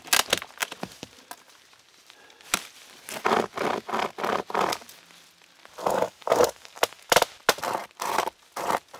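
Dry sticks and brush crackling and snapping in a series of short, irregular bursts with sharp cracks between them.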